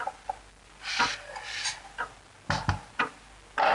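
Kitchenware being handled on a countertop: a soft scrape about a second in, then a few light knocks and clicks, the loudest near the end, as a plastic bowl and a steel cup are moved and set down beside a small metal pot.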